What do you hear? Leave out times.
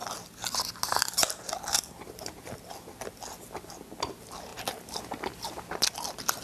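Close-miked crunching and chewing of shell-shaped cola space candies, with many sharp crunches in quick succession as the candies break between the teeth.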